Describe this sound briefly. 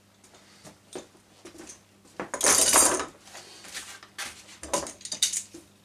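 Steel bar clamps with screw handles being set and tightened across wooden strips on a workbench: irregular metallic clicks, clatters and knocks of metal and wood.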